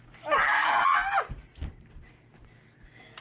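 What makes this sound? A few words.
child voice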